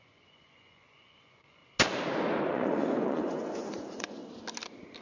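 A single gunshot: a sharp crack about two seconds in, followed by a loud rolling echo that fades over about three seconds, with a few light clicks near the end.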